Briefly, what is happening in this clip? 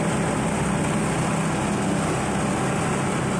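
Small petrol engine running steadily while it belt-drives a grinding mill that is milling a mix of rice husk and corn cobs into bran.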